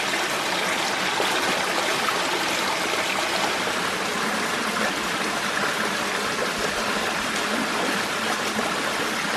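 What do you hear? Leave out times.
Forest stream running steadily, a continuous rush and trickle of flowing water.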